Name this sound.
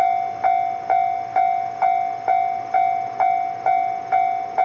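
level crossing bell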